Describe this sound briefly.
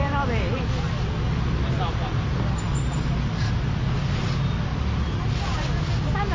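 Busy market ambience: scattered voices and chatter over a steady low rumble.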